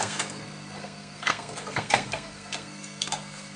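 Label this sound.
plastic casing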